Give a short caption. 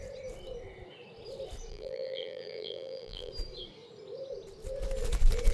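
Small garden birds chirping in short high phrases, over a low call that repeats steadily beneath them.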